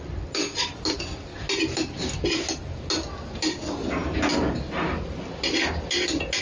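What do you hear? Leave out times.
Slotted metal spatula scraping and clinking against a steel frying pan in many irregular sharp strokes as it loosens and lifts a hotcake.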